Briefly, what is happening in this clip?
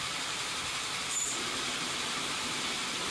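Steady mechanical whirring of Lego motors and gearing as the automated container crane, train and monorail run.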